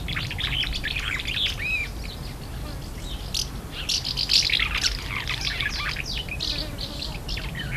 Rte de Rocheret, Saint-Offenge, France - nid d'hirondelles
Près d'un nid d'hirondelles sous un toit, c'est la campagne, passage d'un engin agricole.